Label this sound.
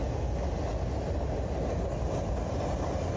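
freight train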